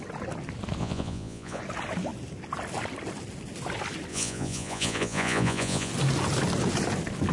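Rustling and scraping of a canoe being hauled out of the lake through low shoreline brush, with many small crackles and knocks, getting louder from about halfway through.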